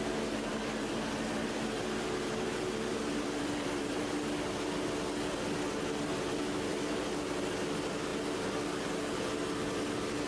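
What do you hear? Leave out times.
PP/PET box-strapping extrusion line running: motors driving the roller stands that pull the plastic straps, giving a steady machine hum of a few constant low tones over an even hiss.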